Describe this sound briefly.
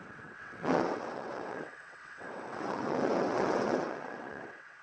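Wind gusting across the microphone of a paraglider pilot in flight.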